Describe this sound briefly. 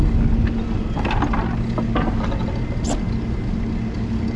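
Riding noise on a fixed-gear bicycle: a steady rumble of wind and road.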